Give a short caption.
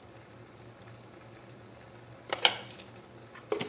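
Salt shaken from a shaker over chicken in a pan, with a utensil clattering and scraping against the pan.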